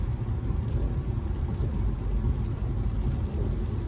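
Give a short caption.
Steady low rumble inside a car driving on a wet freeway in the rain: tyre and road noise with the engine underneath.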